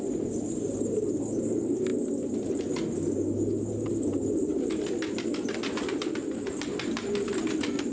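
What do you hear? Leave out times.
A flock of fancy pigeons cooing continuously in many overlapping voices, with clusters of quick clicks and wing flaps.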